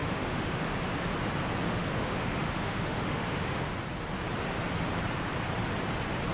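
Steady rushing of a waterfall pouring over a rock ledge into a pool.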